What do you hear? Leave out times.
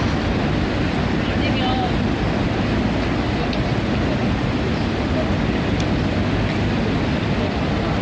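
Steady outdoor ambience: a low rumble of wind on the microphone over distant city traffic, with faint far-off voices now and then.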